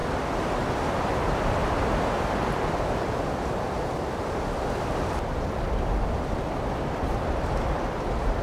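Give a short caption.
Wind blowing steadily, swelling and easing in slow gusts.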